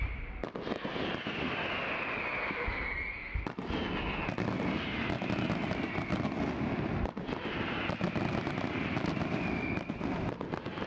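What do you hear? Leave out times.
Daytime aerial fireworks going off in a dense, continuous barrage of bangs and reports. Over the first two-thirds a high whistling keeps falling in pitch among the bangs.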